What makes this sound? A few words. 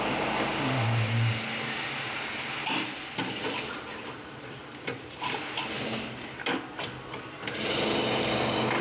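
ice-pop mould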